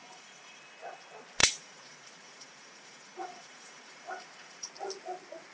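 A dog barking in short calls, a few times over several seconds, over a steady hiss of rain. A single sharp click about one and a half seconds in is the loudest sound.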